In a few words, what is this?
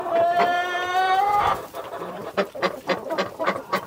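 chicken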